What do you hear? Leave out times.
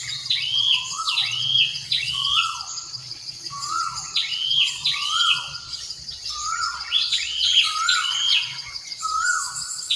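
Birds calling over and over.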